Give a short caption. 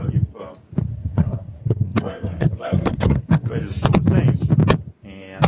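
A man's voice, muffled and hard to make out, with frequent sharp crackling clicks and a steady low hum over it.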